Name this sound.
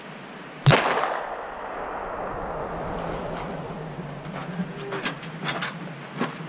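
gunshot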